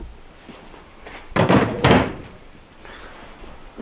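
Snowmobile A-arm being set down on a wooden workbench: two sharp clunks about half a second apart, a little before and just after the midpoint.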